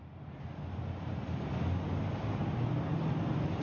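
Steady city street traffic noise, fading up over the first couple of seconds and then holding level.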